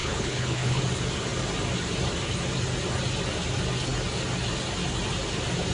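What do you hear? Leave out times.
Water running steadily into a bathtub as it fills, an even rushing and splashing that does not change, over a faint low hum.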